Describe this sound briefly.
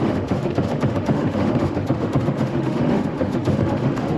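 Small wheat threshing machine running steadily as sheaves are fed in: a continuous mechanical drone with a fast, fine rattle that does not let up.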